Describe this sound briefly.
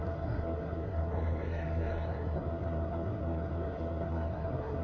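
Interior running noise of a KiHa 110 series diesel railcar: a steady low diesel drone with a few steady tones above it as the train runs alongside a station platform.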